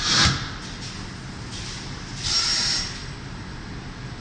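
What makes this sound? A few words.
egg tray machine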